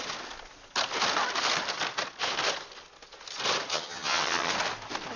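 Dry palm fronds crunching and crackling as hands pull them apart and dig through the pile. The sound comes in loud bursts, with short lulls about half a second in and again around two and a half seconds in.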